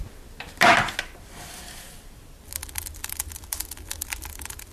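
Wood fire crackling in a brick oven, with irregular sharp snaps and pops. About half a second in there is a single sudden loud noise, and a brief low rumble at the very start.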